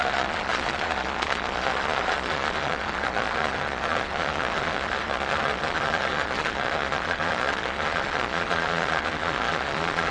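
Steady riding noise of a Bafang BBSHD mid-drive e-bike under way: wind rushing over the microphone, with a faint steady motor hum underneath.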